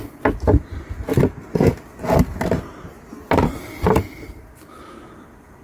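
A series of light knocks and clacks from handling the Flow Hive 2's white plastic debris tray, about eight of them spread irregularly over the first four seconds.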